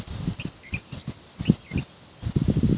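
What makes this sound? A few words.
handling noise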